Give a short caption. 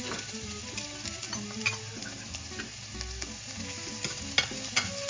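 Chopped red onion sizzling in hot olive oil in a stainless steel frying pan, stirred with a metal spoon that clicks and scrapes against the pan several times.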